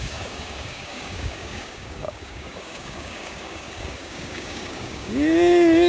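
Small surf waves washing up the sand, with wind on the microphone. Near the end a loud held, pitched call lasts about a second.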